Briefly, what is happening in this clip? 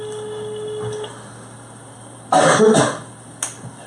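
Telephone ringback tone on a smartphone's speakerphone.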